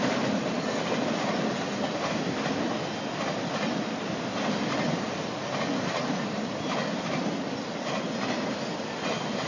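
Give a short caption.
Freight train cars, mostly autoracks, rolling past at close range: a steady rumble of steel wheels on rail, with a constant run of clicks and clacks over the rail joints.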